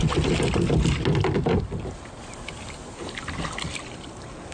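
Close handling noise: a dense string of knocks and rustles for about the first two seconds as a wooden landing net holding a trout is handled in a small boat. After that, a quieter steady wash of water and wind with a few light clicks.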